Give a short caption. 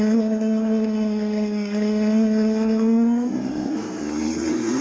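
Honda CB500 racing motorcycle's parallel-twin engine heard onboard at speed, its pitch rising and falling with the throttle, with a few sharp dips as gears change.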